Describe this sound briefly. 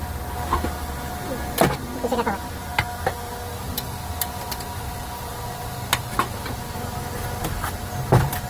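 Plastic covers and parts of a Usha Janome Allure sewing machine clicking and knocking as the machine is handled and put back together: irregular sharp clicks.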